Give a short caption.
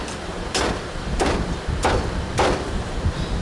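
Chinese cleaver chopping roast suckling pig on a thick round wooden chopping block.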